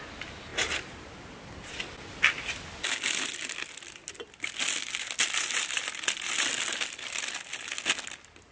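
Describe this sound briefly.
Handling sounds of lighting a clay shichirin: a few knocks.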